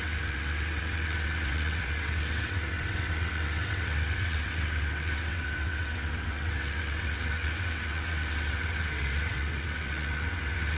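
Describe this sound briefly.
Quad bike (ATV) engine running steadily while riding through shallow floodwater, with water splashing off the tyres.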